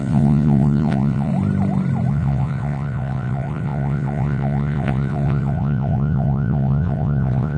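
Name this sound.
siren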